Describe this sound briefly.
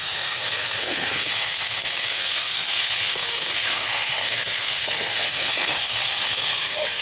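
Pointed gourd (parwal) slices sizzling as they fry in a metal kadai.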